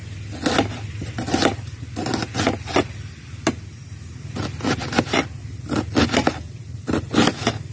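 A cleaver slicing and chopping an onion on a plate: irregular sharp knife strokes, some single and some in quick clusters of two or three, each blade hitting the plate.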